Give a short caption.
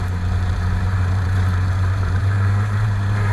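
Engine running under test.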